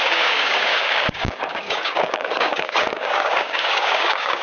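Gravel and stones pelting a rally car's body and windscreen, heard from inside the cabin as a loud, dense crackle and rattle, with a couple of heavy thumps about one and a half seconds in.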